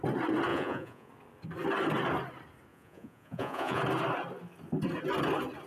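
Concrete blocks being scraped and slid across the gritty bed of a tractor trolley and set down, in four rough scraping bursts of about a second each.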